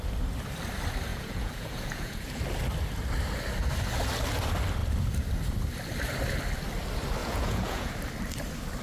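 Sea waves washing in, one swell about three and a half seconds in and another starting near the end, over a steady low rumble of wind on the microphone.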